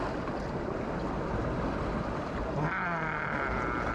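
Steady outdoor wind and water noise by the sea. About three seconds in comes a brief, louder, wavering tone lasting about a second and a half.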